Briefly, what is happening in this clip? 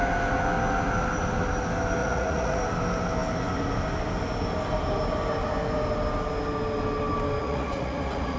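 Hankyu 8000-series (8040-type) train's Toshiba GTO VVVF inverter and traction motors whining in several tones that slowly fall in pitch as the train slows under electric braking, heard close to the bogie over steady wheel and rail rumble. A few sharp clicks from the track come through.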